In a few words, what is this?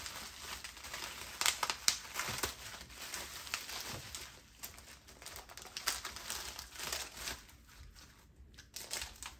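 plastic packaging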